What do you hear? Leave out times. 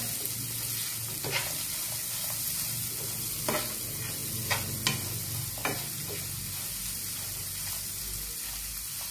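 Sliced shallots sautéing in hot coconut oil in a nonstick frying pan, sizzling steadily while a spatula stirs them, with a few sharp clicks and scrapes of the spatula against the pan.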